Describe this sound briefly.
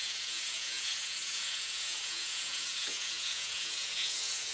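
Motorized microneedling pen (SkinPen) buzzing steadily as it is worked over the skin.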